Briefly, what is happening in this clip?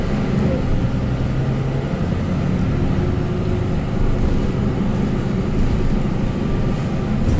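Interior sound of a MAN NG313 articulated city bus on the move: its MAN D2866 inline-six diesel engine (310 hp) driving through a ZF 5HP592 five-speed automatic gearbox.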